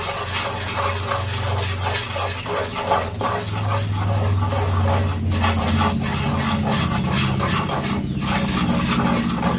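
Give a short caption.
A wooden spatula stirring and scraping through thick caramel and condensed milk in a nonstick pan, melting the caramelized sugar lumps into the milk, with many short scrapes and clicks. A steady low hum runs underneath.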